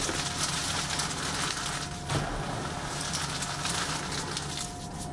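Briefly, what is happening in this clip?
Bare hands crushing and crumbling small reformed gym chalk pieces into loose chalk powder: dense, crunchy crackling with occasional sharper snaps.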